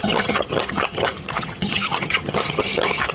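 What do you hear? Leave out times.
Close-miked chewing of spicy jjolmyeon noodles tossed with raw shredded vegetables, heard as a quick, irregular run of crunches.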